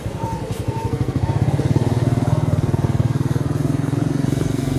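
Motorcycle engine running close by, its fast even pulsing growing louder about one and a half seconds in and then holding steady.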